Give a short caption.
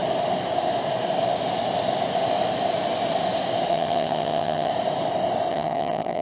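Compressed-air paint spray gun hissing steadily as it lays clear coat onto a car body, over a steady drone.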